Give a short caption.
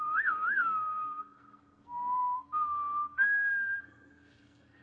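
A person whistling a tune.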